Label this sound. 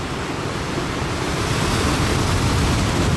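surf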